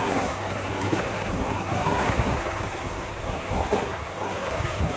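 Wind buffeting the microphone over small waves lapping at the water's edge, with a few faint voice-like sounds in the background.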